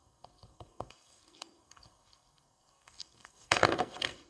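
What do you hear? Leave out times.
Paper craft pieces and a glue pen being handled on a cutting mat: a few faint small taps.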